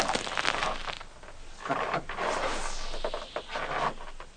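Hot water flung from a thermos into air at about −36 °C, flash-freezing into a cloud of ice fog: a hissing, crackling spray noise that swells and fades, with a stronger rush about two and a half seconds in.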